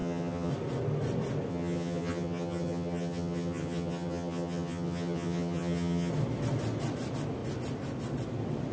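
Wax crayon scribbling on paper: a quick run of short back-and-forth scratching strokes, about three or four a second, over a low steady hum.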